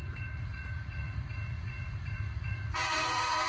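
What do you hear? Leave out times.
Locomotive air horn blowing long blasts for the grade crossing as the train approaches.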